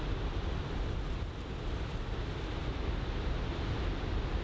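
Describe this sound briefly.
Wind buffeting the microphone in a steady low rumble, over the continuous wash of breaking surf.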